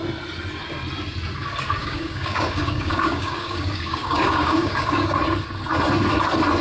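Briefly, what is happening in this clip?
American Standard Instanto toilet bowl flushing on its flushometer valve.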